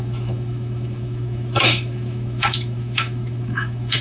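Sharp metal clicks and taps as a steel motorcycle footpeg, its return spring and an Allen key are worked into a footpeg mount bracket, the loudest about two seconds in, over a steady low hum.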